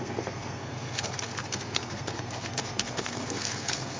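Sponge applicator dabbing paint through a stencil onto a paper journal page: a run of quick, soft, scratchy taps starting about a second in, over a low steady hum.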